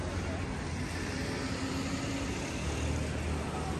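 Steady low rumble of city street traffic, with faint background voices.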